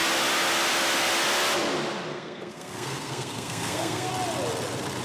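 Unlimited-class pulling tractor's bank of supercharged engines running flat out under load, then shut off about two seconds in, the sound falling away with a sliding-down pitch as the pull ends. A lower rumble and voices follow.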